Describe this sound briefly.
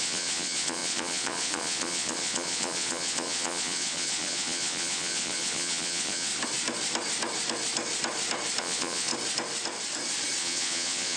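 Hammer blows shaping red-hot steel: a dense run of strikes for most of the time.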